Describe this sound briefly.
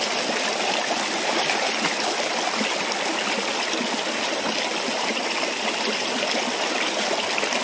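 Shallow rocky stream running and splashing over stones: a steady, even rush of water.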